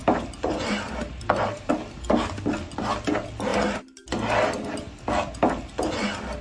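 Wooden spatula scraping and stirring thickening caramel around a nonstick frying pan, in repeated strokes about two to three a second, with a brief break a little after three and a half seconds in.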